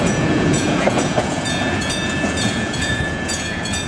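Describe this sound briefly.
Freight wagons rolling past, wheels clacking over the rail joints.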